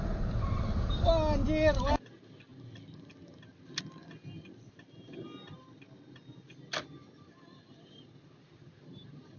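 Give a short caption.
Loud low rumble of a moving car heard from inside the cabin on a phone microphone.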